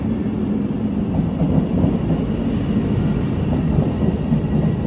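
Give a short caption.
Stadler KISS double-decker electric train pulling into a station.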